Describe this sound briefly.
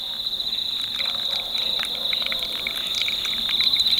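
Insects trill steadily at one high pitch while water trickles from a gooseneck kettle onto coffee grounds in a pour-over dripper.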